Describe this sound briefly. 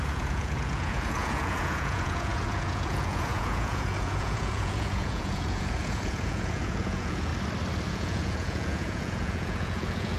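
Farm tractors' diesel engines running as a line of them drives past one after another, with tyre hiss on a wet road. The sound swells briefly each time a tractor passes close.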